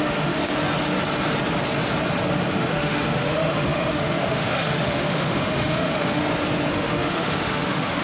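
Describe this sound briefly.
Wood pellet production-line machinery running steadily: a loud, even mechanical drone with a few constant hum tones through it.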